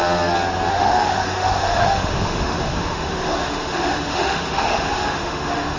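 Small Yamaha scooter engines running at low speed in slow traffic. Their pitch wavers up and down as the throttle is eased on and off, over a steady low hum.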